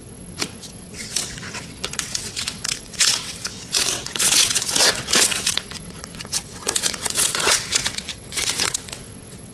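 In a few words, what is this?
card pack wrapper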